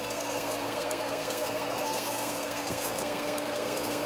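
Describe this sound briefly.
Small motor driving the gears of a miniature model farm machine, running at a steady pitch with a continuous whirring, gear-chattering hum. A few faint clicks sound through it.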